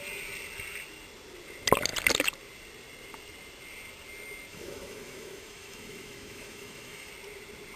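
Underwater sound in a swimming pool: a steady hiss with faint steady whines, and about one and a half seconds in, a brief loud burst of rapid bubbling crackles lasting about half a second.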